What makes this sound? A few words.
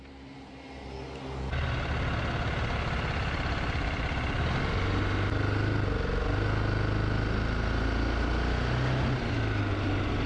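motorcycle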